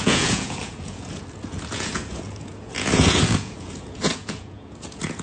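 Plastic packaging crinkling and being crushed: two loud rustles, one just after the start and one about two and a half seconds in, with scattered crackles and taps between them.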